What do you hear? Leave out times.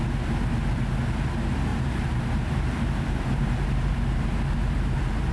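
Steady low drone of a ferry's engines, with a continuous rushing of wind and water over it.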